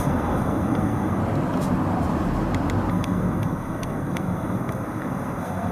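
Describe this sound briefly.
Steady low rumbling background noise with scattered faint ticks and clicks.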